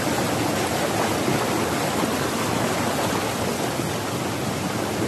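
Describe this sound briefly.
Rocky mountain stream running over boulders.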